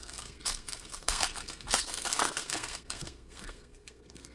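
The shiny foil wrapper of a Leaf Draft football card pack being crinkled and torn open by hand. It gives a run of crackly rustles from about half a second in to about three seconds in, loudest in the middle.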